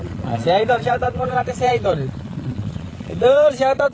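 People's voices talking and calling out in two stretches, the second about three and a half seconds in, over a steady low rumble.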